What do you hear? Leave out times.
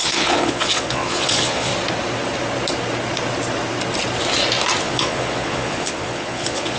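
Bone folder rubbing over paper tabs to burnish score tape down.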